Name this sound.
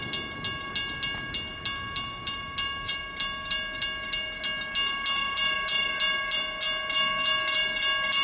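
crossing bell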